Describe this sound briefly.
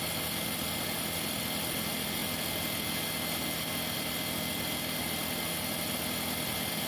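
Hoover WindTunnel V2 (U8121-900) upright vacuum cleaner running steadily at full suction, its nozzle drawing air through a test box.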